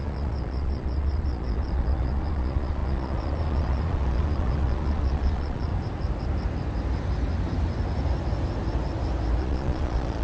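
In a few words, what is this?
insects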